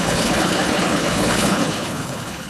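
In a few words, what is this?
backhoe loader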